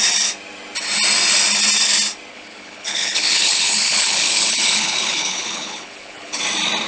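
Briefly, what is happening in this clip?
A homemade ball gouge cuts into green oak spinning on a wood lathe, hollowing out the inside of the blank.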